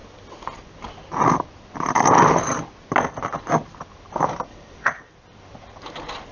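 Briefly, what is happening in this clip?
Concrete paving blocks being taken off a stacked pallet by hand.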